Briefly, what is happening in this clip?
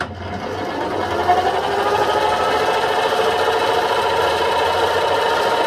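Small bench metal lathe starting up with a click, its motor and spindle whine rising in pitch as it comes up to speed.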